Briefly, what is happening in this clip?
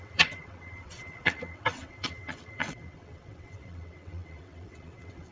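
Kitchen knife chopping green chillies on a bamboo cutting board.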